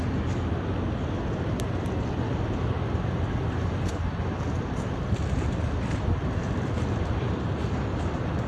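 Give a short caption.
Steady low rumble of a vessel's engines across the water, with wind buffeting the microphone.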